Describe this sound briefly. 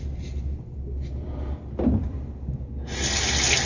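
A few faint scrapes of a Parker 98R safety razor on stubble.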